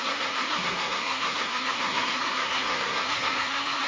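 Chevrolet 454 big-block V8 turning over on its starter motor for the first time, cranking steadily with an even pulsing and not firing: the engine is only being spun over and is not yet set up to run.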